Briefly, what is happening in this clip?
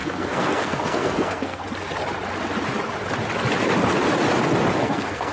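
Ocean surf washing over rocks.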